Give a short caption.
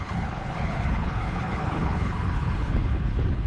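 Motorcycle riding along a town road, heard from a helmet-mounted action camera: steady wind rush on the microphone over the running engine, with other traffic passing.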